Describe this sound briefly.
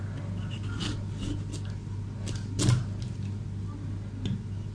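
Kitchen knife cutting into the hard rind of a whole pumpkin: faint, scattered crunches and scrapes.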